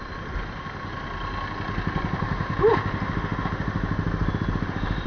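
Motorcycle engine running at low speed with a steady, even exhaust pulse, and a short loud chirp about two and a half seconds in.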